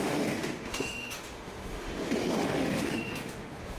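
Two rushing whooshes, each swelling and fading like a train speeding past, about two and a half seconds apart, each followed by a short high beep.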